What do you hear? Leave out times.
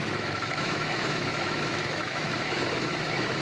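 Chauhan straight-stitch sewing machine running steadily as it stitches a folded hem in fabric, a continuous mechanical whirr with one faint steady tone.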